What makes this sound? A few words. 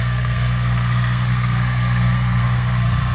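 tractor engine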